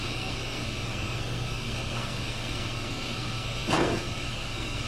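Steady electrical hum with a hiss over it, and one short sharp noise about four seconds in.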